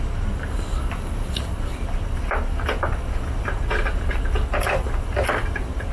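Small metallic clicks and ticks of an Allen key and headset parts being handled on a Trek Domane's front IsoSpeed and headset, a few at irregular intervals, the sharpest about two and a half seconds in.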